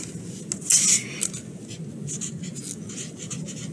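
Felt-tip marker writing on construction paper: a sharp click about a second in, then soft, faint scratchy strokes of the marker tip.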